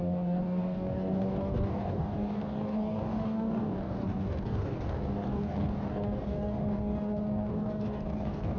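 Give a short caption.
Formula 4 race car's engine at high revs under racing load.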